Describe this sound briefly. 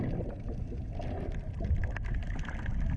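Seawater splashing and gurgling close to the microphone.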